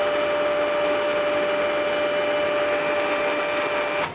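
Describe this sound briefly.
Colchester Mascot lathe headstock gearbox running with the spindle turning, a steady mechanical run with whining gear tones.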